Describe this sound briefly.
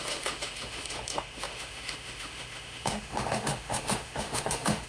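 Two guinea pigs chewing coriander leaves.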